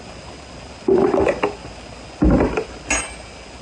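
A few knocks and clinks of a ceramic baking dish and utensil being handled on a stone countertop: a cluster of light knocks, a heavier thud, then a sharp clink that rings briefly.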